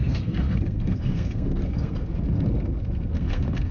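Car driving along a rough dirt track, heard from inside the cabin: a steady low rumble of tyres and engine with frequent small knocks and clicks from the stones and bumps.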